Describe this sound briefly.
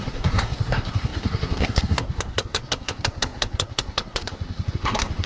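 Kawasaki dirt bike engine running steadily as the bike is ridden along.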